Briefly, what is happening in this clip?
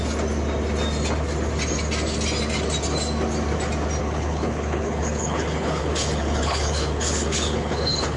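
Komatsu D85A-18 crawler bulldozer's diesel engine running steadily, with many sharp metal clanks from its steel tracks as it moves.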